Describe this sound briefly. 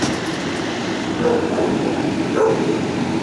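Steady hum of a shelter kennel room, with a few short, faint barks from dogs scattered through it and a couple of sharp clicks.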